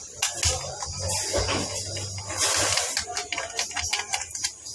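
Small screwdriver and fingers working at a laptop's hard-disk bay: a run of sharp clicks and taps on metal and plastic with some scraping, the loudest click about half a second in.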